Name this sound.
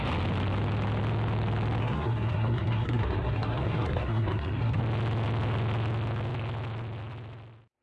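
engine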